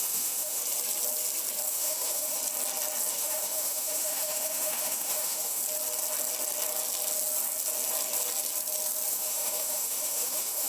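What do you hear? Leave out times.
A water jet spraying hard onto a metal gas grill, hissing and splashing steadily as it runs off onto concrete, with a steady mechanical hum of a few tones underneath.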